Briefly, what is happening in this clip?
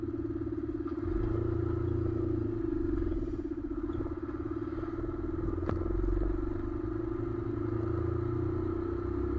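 Container truck under way, its diesel engine running with a steady drone and the skeletal trailer chassis rattling behind the cab.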